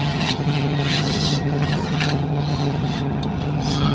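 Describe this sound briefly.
Inside a Class 158 diesel multiple unit: the underfloor diesel engine running at idle under a steady whine.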